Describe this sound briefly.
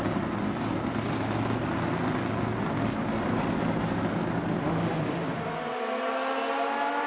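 Inline-six engines of TC Bonaerense race cars. First one car holds steady revs.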